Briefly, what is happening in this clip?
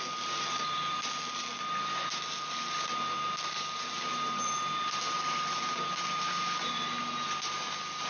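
Stick-welding arc from a small red mini welding machine, crackling and sputtering as the rod burns along steel wire mesh.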